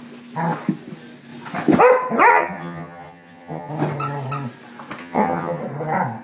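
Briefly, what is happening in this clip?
Vizsla barking in play.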